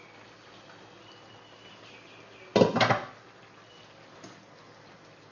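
Cookware clattering: a quick cluster of loud metal knocks about two and a half seconds in as a pan lid and metal spatula hit the frying pan, then one small click a little later, over a faint steady simmer.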